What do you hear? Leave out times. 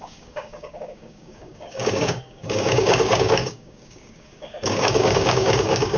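Electric domestic sewing machine stitching zigzag.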